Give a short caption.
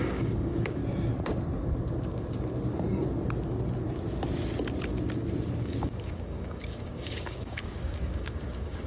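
Crunching and chewing of icy, juice-soaked snow from a snow cone, heard as scattered short crunches over a low steady rumble.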